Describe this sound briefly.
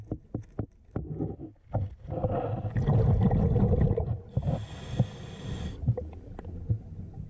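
Scuba diver breathing through a regulator underwater: hissing inhalations alternate with two long, rumbling streams of exhaled bubbles. Sharp little clicks and knocks come in between.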